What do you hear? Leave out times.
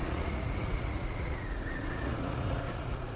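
KTM 690 Enduro's single-cylinder engine running steadily at road speed, with wind noise rushing over the microphone.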